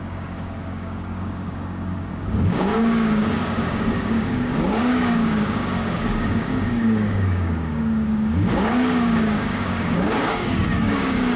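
Supercharged Northstar V8 of a 2009 Cadillac XLR-V, heard from the driver's seat, idling and then revved four times in quick throttle blips. Each blip rises sharply and falls back toward idle: a very free-revving engine.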